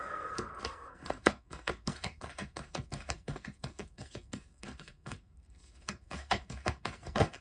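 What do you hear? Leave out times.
A tarot deck shuffled by hand.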